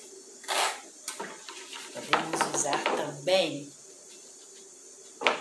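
Red plastic tray of cornmeal shifted and shaken on a glass tabletop to smooth away the drawings, with short scraping and knocking sounds. Near the end, hands brushed together to knock off the cornmeal.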